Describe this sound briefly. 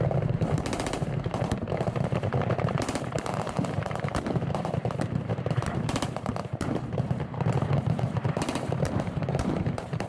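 Many machine guns firing in rapid continuous bursts.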